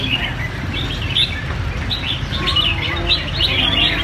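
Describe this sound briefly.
Several caged red-whiskered bulbuls singing and chirping, with quick overlapping phrases from more than one bird.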